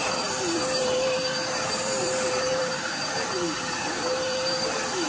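Red bagless corded vacuum cleaner running over a rug: a steady motor whine over suction noise, with a lower tone that dips and comes back about once a second.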